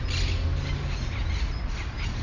Parakeets - Perruches in the Forest Park, Brussels
Vorst, Belgium, 5 October 2010, 18:03